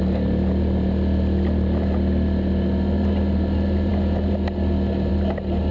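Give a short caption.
ATV engine running steadily while riding a trail.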